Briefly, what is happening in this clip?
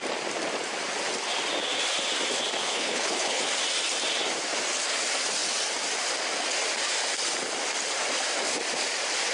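Steady rushing of water along the hulls of a Tricat 25 Evolution sailing catamaran moving fast through choppy sea, mixed with strong wind buffeting the microphone.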